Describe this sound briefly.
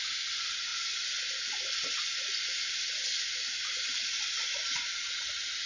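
Kitchen tap running steadily into a stainless steel sink while smoked neck bones are rinsed under it.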